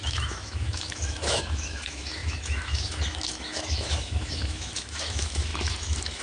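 Close-miked eating sounds: wet chewing and lip smacks from people eating rice and curry by hand, in scattered short clicks over a steady low rumble.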